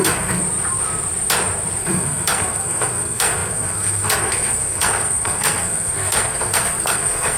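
Steady, high-pitched drone of insects, with short sharp clicks roughly once a second over it.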